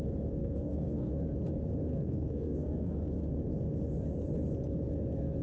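Cabin noise of an Airbus A321-211 in flight, heard from a seat over the wing: a steady loud rumble of its CFM56 turbofan engines and the airflow, with a thin steady hum riding above it.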